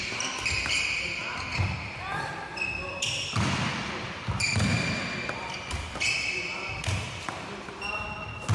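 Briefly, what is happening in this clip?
Badminton rally.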